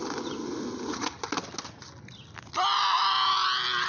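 Skateboard wheels rolling on rough asphalt, then a couple of sharp clacks of the board near one and a half seconds in during an attempted ollie up a curb. From about two and a half seconds in, a long, loud yell.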